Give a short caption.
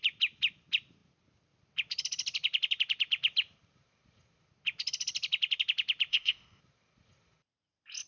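Songs of two bulbuls, the kapas tembak and the cucak jenggot.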